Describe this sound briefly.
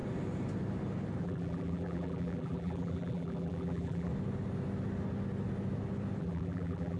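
Steady interior running noise of a VLocity diesel multiple unit travelling at speed: a constant low drone.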